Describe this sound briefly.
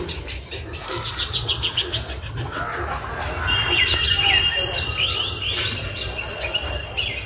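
Several birds chirping and calling: many quick chirps and trills, with a few long, steady whistled notes.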